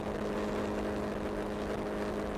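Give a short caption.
Vehicle engine and tyre noise droning steadily at constant cruising speed on the highway, an unchanging hum over road roar.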